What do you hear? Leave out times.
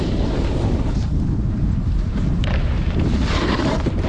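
Wind rushing over an action camera's microphone as a snowboard runs downhill, with the board scraping across icy snow.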